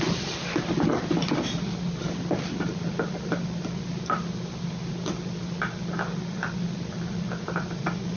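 Standard poodle puppy gnawing on a slice of elk antler: faint, irregular clicks of teeth on antler, with a cluster of slightly louder ones about a second in.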